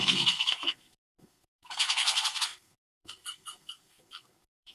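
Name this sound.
paintbrush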